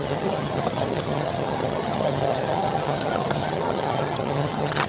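Steady rush of a fast flash flood and heavy rain, with people's voices faintly calling over it.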